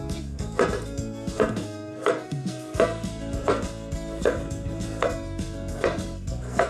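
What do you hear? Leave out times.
Kitchen knife slicing a carrot into thin rounds on a plastic cutting board.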